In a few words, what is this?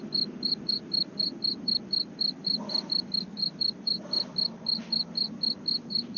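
cricket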